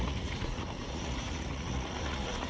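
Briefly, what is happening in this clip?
Wind buffeting the microphone on a mountain bike riding fast down dirt singletrack, mixed with the tyres rolling over the dirt and knocks from bumps in the trail.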